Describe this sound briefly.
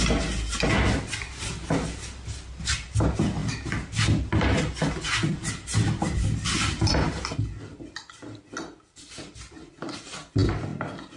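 Hand food preparation.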